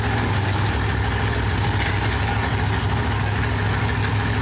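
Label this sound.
car engine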